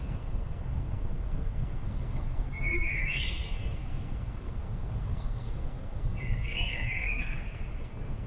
Rue Clavel, Paris, France - Paris 19th, calm courtyard
Rainy spring day, in front of the cherry blossom, MS recording with Oktava mk012 (cardio 8 adaptator + supercardioïd) from the first floor
Île-de-France, France métropolitaine, France, 5 April 2022